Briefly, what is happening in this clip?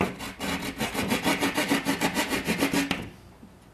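Hand drywall jab saw cutting sheetrock.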